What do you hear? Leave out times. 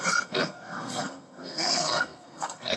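Pigs grunting in short, irregular bursts.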